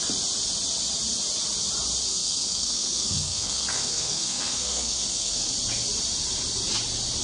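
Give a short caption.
A loud, steady high-pitched hiss.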